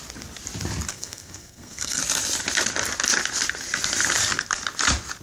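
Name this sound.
treat packet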